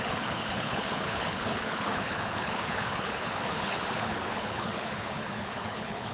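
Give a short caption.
Radio-controlled model jet flying.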